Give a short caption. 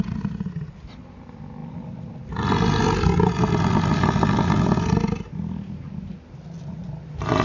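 American bison bull bellowing over and over.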